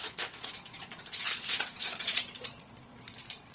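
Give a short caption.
Snack packaging crinkling and rustling in dense, irregular crackles as a bag of mini Kit Kats is opened and the small bars are unwrapped.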